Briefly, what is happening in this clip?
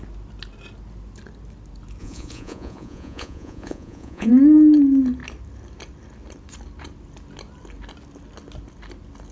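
Close-up chewing of grilled kebab meat: soft wet mouth sounds with many small clicks.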